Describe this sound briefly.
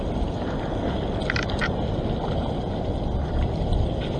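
Steady rush of sea water washing over a wet rock ledge in the surf.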